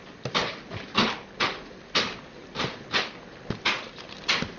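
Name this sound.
ladle and cleaver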